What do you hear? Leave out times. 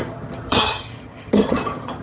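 Metal tongs clinking against a stainless steel bowl and a sheet pan as roasted chicken and potatoes are lifted across.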